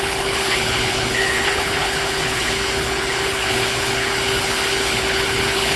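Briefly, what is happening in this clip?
Railroad maintenance-of-way machine running steadily, with a constant whine over the noise of its rotating brushes sweeping ballast off the ties and rail.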